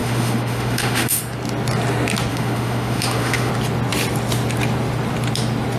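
Plastic clicks and snaps of a Transformers Combiner Wars Dragstrip action figure's joints and panels being turned and folded by hand. A few scattered sharp clicks, the loudest about a second in, over a steady low hum.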